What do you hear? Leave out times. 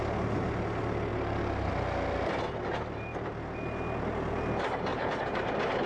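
Hidromek HMK 102S backhoe loader's diesel engine running under load while its reversing alarm beeps steadily in two long stretches.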